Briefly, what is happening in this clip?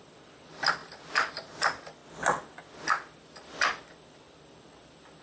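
Computer keyboard keys struck one at a time in slow, deliberate typing.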